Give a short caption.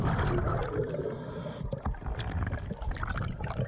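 Scuba diver breathing through a regulator underwater.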